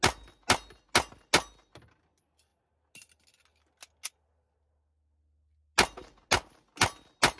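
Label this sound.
pistol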